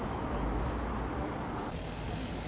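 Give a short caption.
Hot rod roadster's engine running at idle, a steady low rumble, with a few sharp clicks over it.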